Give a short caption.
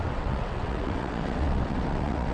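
Street traffic in a city centre: vehicles rumbling past close by.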